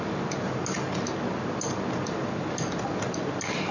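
Computer mouse buttons and keyboard keys clicking: about a dozen short, sharp clicks at irregular intervals over a faint steady hiss, as the modifier keys and the mouse are worked in 3D modelling software.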